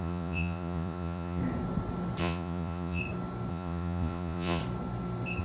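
Camera shutter firing three times, roughly every two and a half seconds, each click followed shortly by a short high beep, over a steady low electrical hum.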